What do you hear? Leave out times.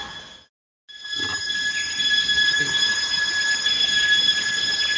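Steady high-pitched insect drone, typical of cicadas in tropical forest.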